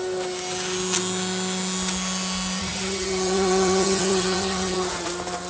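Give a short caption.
Electric string trimmer running with a steady whine, its pitch dipping briefly several times as the line bites into grass and weeds.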